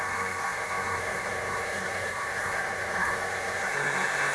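VéloSoleX moped's small two-stroke engine buzzing steadily as it approaches, getting slightly louder toward the end.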